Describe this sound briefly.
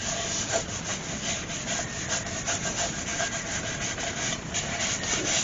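A hand rubbing sanding sealer into the smooth surface of an ash bowl on the lathe: a quiet, continuous, scratchy rubbing of skin on wood. A faint steady hum sits underneath.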